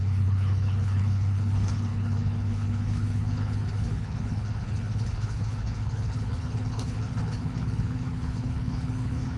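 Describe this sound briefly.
2016 Blue Bird Vision school bus driving, heard from inside the passenger cabin: the steady drone of its engine and drivetrain under road noise.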